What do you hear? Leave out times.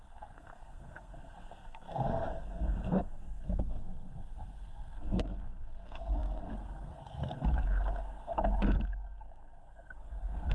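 Underwater recording of a spearfisher swimming: a continuous low, muffled rumble of water moving around the camera that swells and fades. A few sharp clicks or knocks are heard, about four in all.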